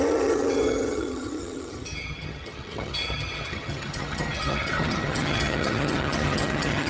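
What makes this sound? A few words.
steam locomotive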